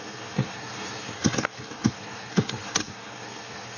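Keystrokes on a computer keyboard and mouse clicks: about seven short, separate clicks at irregular spacing, over a steady faint hiss.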